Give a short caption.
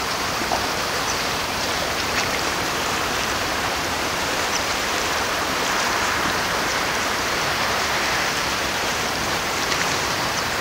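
Calm sea washing against shoreline rocks: a steady hiss of water with scattered small ticks and splashes.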